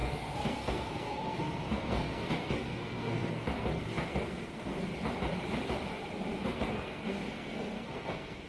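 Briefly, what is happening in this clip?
Keihan 13000-series electric train pulling out of the station. A steady electrical hum gives way to a motor whine that rises in pitch as it accelerates past.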